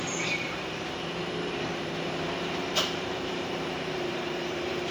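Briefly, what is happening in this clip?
Slow road traffic on a steep hairpin bend: heavy trucks' diesel engines running under load through the turn, their pitch rising and falling slowly, with cars and motorbikes passing.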